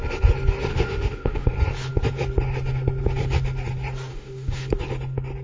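Pen sketching on paper: quick, irregular scratching strokes, over a low steady hum.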